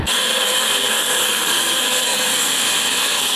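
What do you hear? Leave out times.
Angle grinder cutting through a concrete paving block.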